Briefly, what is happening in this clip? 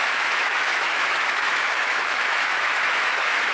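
Audience applause in a large hall, steady and sustained throughout.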